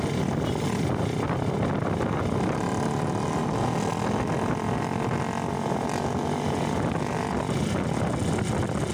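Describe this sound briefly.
Motorcycle engines running steadily on the road.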